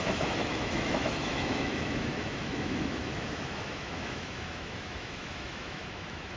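Last container wagons of a freight train running past at speed, wheels on the rails, then the train's noise slowly fading as it moves away.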